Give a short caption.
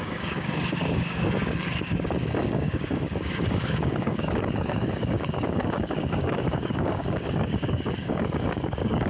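Motorcycle engine running steadily while riding, heard from the rider's seat, with a steady low hum and rough flutter that does not let up.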